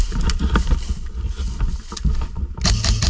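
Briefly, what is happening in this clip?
Airsoft electric rifle firing full-auto bursts, a rapid even rattle of shots over the gearbox motor's hum.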